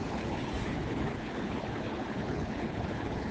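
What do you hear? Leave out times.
Ocean surf breaking and washing on a beach, a steady rush.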